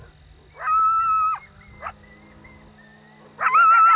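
Two coyote-style howls, each held at one steady pitch with a quick rise at the start and a drop at the end. The second comes about three and a half seconds in, is louder and lasts just over a second.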